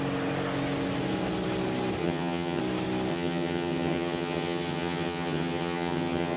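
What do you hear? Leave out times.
Motorboat engine running steadily under way, over a constant hiss of water rushing past the hull.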